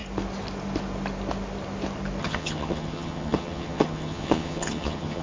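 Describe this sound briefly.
Close-miked, wet chewing and mouth sounds of a person eating soft Thai desserts with a spoon, with frequent small sharp clicks.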